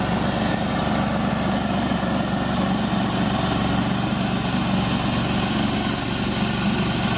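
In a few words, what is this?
brush mower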